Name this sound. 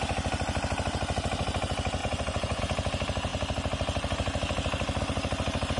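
diesel engine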